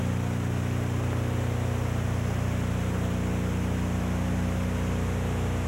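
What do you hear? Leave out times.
Steady electrical hum with hiss.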